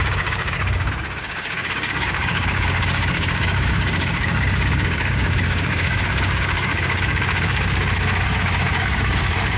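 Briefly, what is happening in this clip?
Jeep engine running at idle with a rapid, steady knock, which the owner takes for a knocking bottom end.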